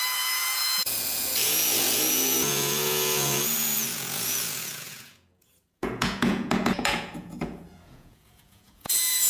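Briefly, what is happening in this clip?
Woodworking power-tool sounds in several short separate stretches.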